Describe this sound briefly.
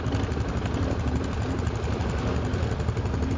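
Several ATV engines idling together.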